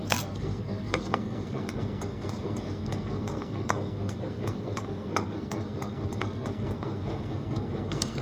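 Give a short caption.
Scattered small metallic clicks and taps as overlock machine parts are handled and fitted back into the opened machine, over a steady low hum.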